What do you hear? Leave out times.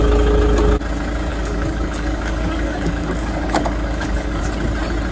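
Car engine and road noise.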